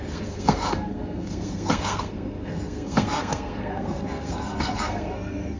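Kitchen knife slicing through roast beef on a plastic cutting board: faint rasping strokes of the blade, with three sharp taps of the knife on the board a little over a second apart.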